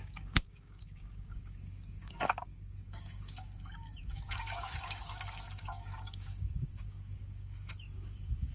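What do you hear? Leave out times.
Water running and splashing in bursts, with scattered sharp clicks and knocks.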